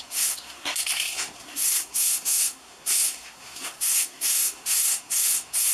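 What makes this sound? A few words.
spray paint can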